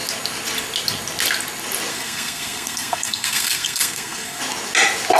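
Small kitchen knife cutting and trimming a raw artichoke by hand: faint light snicks at first, then a few louder short cuts about four and a half seconds in.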